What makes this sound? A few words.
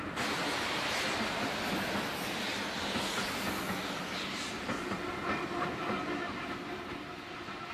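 steam train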